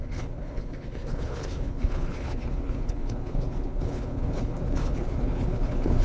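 An alcohol swab rubbing and scraping dried thermal paste off a laptop CPU die: a run of small, irregular scratchy strokes that grows louder toward the end, over a faint steady hum.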